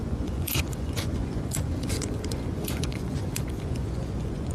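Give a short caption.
Irregular sharp metallic clicks and taps of a thin lock-picking tool working inside a brass dimple lock cylinder.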